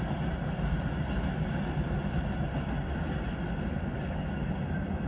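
Low, steady rumble of a passenger train's coaches rolling along the rails.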